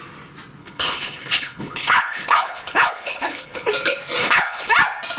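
Cavalier King Charles spaniel barking for its food at feeding time: a run of sharp, high yaps, about two a second, starting about half a second in.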